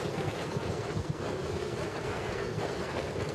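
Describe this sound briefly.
Wind buffeting the microphone over steady road and engine noise from a moving car.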